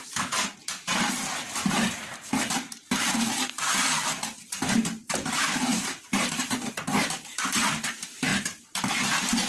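Bare hand working a wet white plaster-like mix in a plastic bucket: squelching and scraping in repeated strokes, about two a second.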